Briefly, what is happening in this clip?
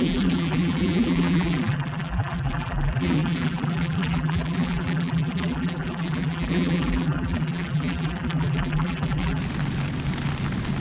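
Rain falling steadily.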